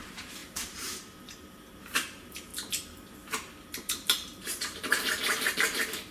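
Mouth sounds of someone eating a frozen strawberry-yogurt popsicle: wet licking, sucking and smacking as it goes into the mouth, heard as a string of short sharp clicks that come thicker toward the end.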